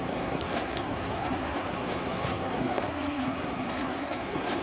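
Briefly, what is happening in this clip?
Siamese cat licking a lickable paste treat from a sachet: faint, irregular wet clicks of the tongue.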